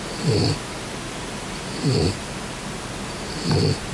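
French bulldog snoring in its sleep, three snores about a second and a half apart.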